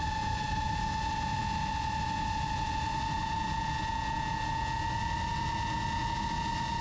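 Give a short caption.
FPV drone's electric motors and propellers whining steadily, heard from the camera on board.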